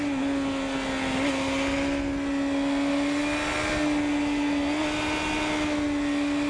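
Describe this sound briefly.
Suzuki Bandit 600's inline-four engine running at steady high revs under way, with wind rushing over the microphone.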